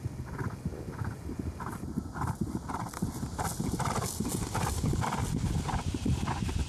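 Hoofbeats of a Trakehner gelding cantering on grass, a steady rhythm of dull thuds. They grow louder as the horse passes close, about halfway through.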